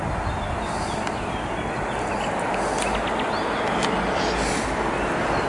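Outdoor ambience: a steady low rumble and hiss that grows slightly louder toward the end, with a few faint, brief high chirps every second or two.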